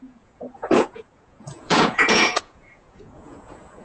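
Handling noises as cups of pudding are put into a refrigerator, heard through video-call audio: a few short knocks and scrapes, the loudest a double burst about one and a half seconds in.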